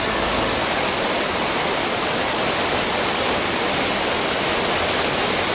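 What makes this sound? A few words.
river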